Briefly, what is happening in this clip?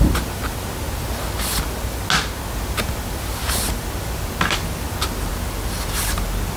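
A stack of postcards being handled and flipped through one card at a time: about a dozen irregular short taps and soft paper slides of card stock.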